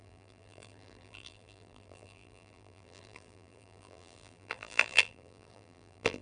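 Styrene plastic model parts being handled: faint scratching and ticking as the hood is turned in the fingers, then a quick cluster of sharp plastic clacks about five seconds in as it goes down on the wooden bench, and one more clack about a second later.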